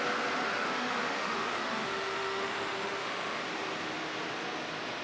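Mustang chassis dyno rollers and the tuned MkVI VW GTI's front tyres spinning down after a full-throttle pull, with the engine at idle: a loud steady rush that slowly fades as the rollers slow from about 48 to 30 mph.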